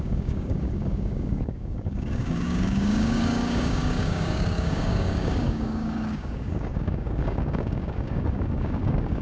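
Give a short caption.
Twin-turbo Rover 3.9 V8 in an off-road buggy, driven hard on a dirt track.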